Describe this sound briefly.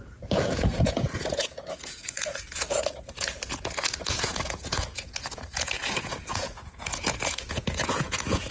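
Close-up handling noise: irregular clicks, knocks and scrapes of objects being moved and handled.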